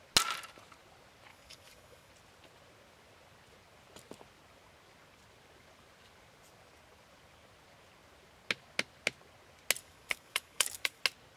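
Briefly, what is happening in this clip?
A knife or machete striking bamboo poles and splitting them into strips. Runs of sharp taps and cracks come in quick series.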